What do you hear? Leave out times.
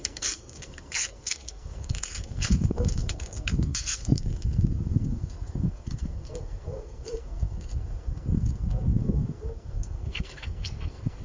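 Adhesive tape pulled off the roll in quick crackling rips as it is wound around the tops of three long poles, through most of the first two-thirds. In the later part, low rumbling thumps and rustling become the loudest sound.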